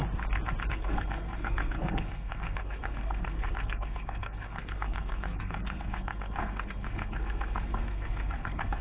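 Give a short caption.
White-bellied hedgehog eating at close range: a dense, irregular run of small chewing clicks.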